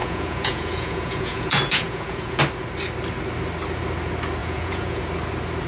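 Metal chopsticks clicking against ceramic dishes, four sharp clicks in the first three seconds with two close together near the middle, then a few faint ticks, over a steady low hum.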